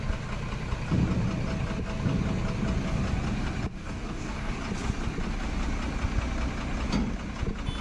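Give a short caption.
Tata tipper truck's diesel engine running while the dump body is raised to tip out the load.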